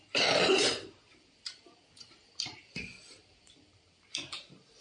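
One short, loud cough about half a second in, followed by scattered small clicks and smacks of eating with the hands.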